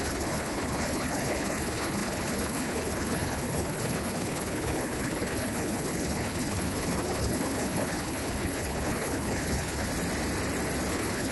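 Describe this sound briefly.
Steady running noise of a low-flying rotorcraft's propellers and motors, with a constant high whine over it.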